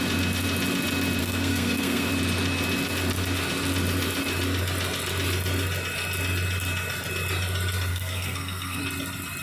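Stick (shielded metal arc) welding of a butt joint: the arc crackling steadily as the electrode burns, over a steady low hum.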